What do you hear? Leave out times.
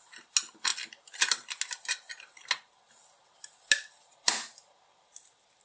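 Close-up handling of small plastic model-car parts: scattered sharp clicks and taps.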